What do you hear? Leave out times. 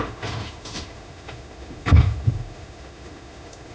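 Egg pancake sizzling in a nonstick frying pan, with a wooden spoon and a plastic turner tapping and scraping against the pan.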